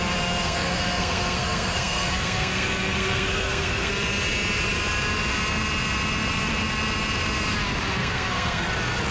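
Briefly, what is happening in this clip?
Racing kart engine heard onboard at racing speed, its pitch dropping as it slows for corners and climbing again as it accelerates out, several times over.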